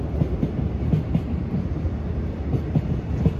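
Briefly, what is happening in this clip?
A long container freight train's wagons rolling past, a steady rumble of steel wheels on the rails.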